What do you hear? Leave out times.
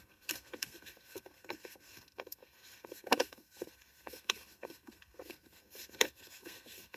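Irregular clicks, scrapes and rubbing of a screwdriver working the single mounting screw on the hazard relay's metal bracket, with hands handling the relay and surrounding plastic trim.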